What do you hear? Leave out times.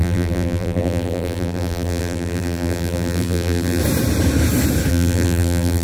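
Freight cars of a mixed freight train rolling past a grade crossing: covered hoppers, tank cars, boxcars and gondolas.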